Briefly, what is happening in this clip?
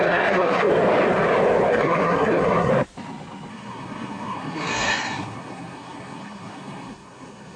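Jet aircraft engine noise: a steady noise with a faint whine.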